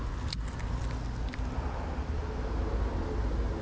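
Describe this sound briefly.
Road traffic with a steady low rumble; a motor vehicle passes.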